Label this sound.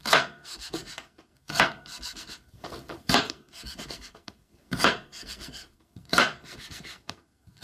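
knife chopping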